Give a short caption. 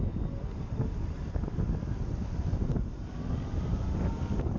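Motorcycle riding through city traffic, heard from a GoPro on the bike: wind buffeting the microphone over the low rumble of the engine.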